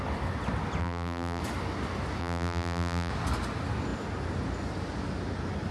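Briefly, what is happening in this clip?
Steady city street traffic noise as cars and a van drive through an intersection.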